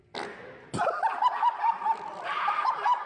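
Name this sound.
laughter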